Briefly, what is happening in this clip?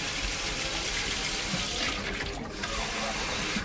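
Kitchen tap running into a stainless steel sink, water splashing as it is used.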